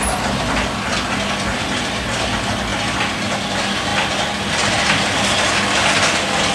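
Model trains running on the layout: irregular small clicks and rattles of wheels on the track over a light mechanical hiss.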